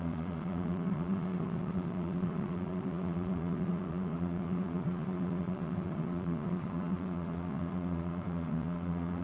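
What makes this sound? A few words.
excavator engine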